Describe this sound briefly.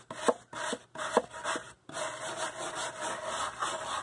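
A stiff bristle brush scrubs charred wood along the grain in quick back-and-forth strokes, brushing the loose char off a shou-sugi-ban-burned chair back.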